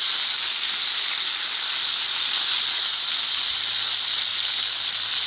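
Wild hog bacon frying in hot Crisco shortening in a skillet: a steady, even sizzle.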